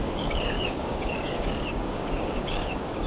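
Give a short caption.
Many short, chirping calls from birds scattered over a steady rush of water and wind at the shore.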